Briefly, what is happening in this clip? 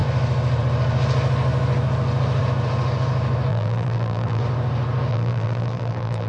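Diesel train running, with a steady low engine drone that slowly fades.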